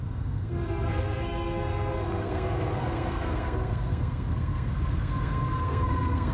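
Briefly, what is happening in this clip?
Union Pacific intermodal freight train led by GE C44ACM and AC4400CW locomotives.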